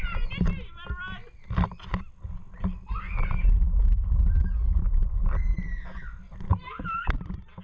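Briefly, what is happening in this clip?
Young children squealing and shrieking in high, gliding voices, again and again, over a loud steady low rumble.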